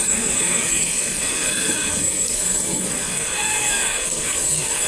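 Electric hydraulic pump of a radio-controlled hydraulic excavator whirring steadily as its arm lowers and the bucket digs into sand.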